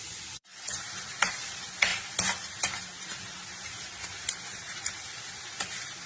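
Chopped boiled onions and sugar frying in ghee in a ceramic-coated pan, sizzling steadily while a spatula stirs them. The spatula knocks and scrapes against the pan with sharp clicks every half-second or so.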